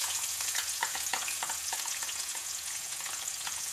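Chopped onions sizzling and crackling in hot oil with cumin seeds in a kadai, just tipped in and stirred with a spoon. The sizzle is loudest as they go in and eases a little as they are stirred.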